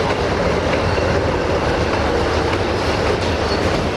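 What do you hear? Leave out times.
CFR 060-DA (LDE2100) diesel-electric locomotive passing by.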